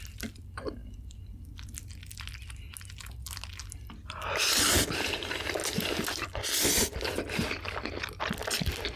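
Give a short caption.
Close-miked eating sounds of a person eating saucy instant noodles.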